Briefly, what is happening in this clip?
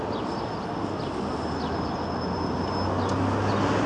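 Outdoor traffic noise: a steady rumble that slowly grows louder as a vehicle approaches.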